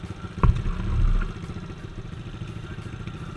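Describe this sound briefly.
An engine running steadily, with several sharp knocks and thumps.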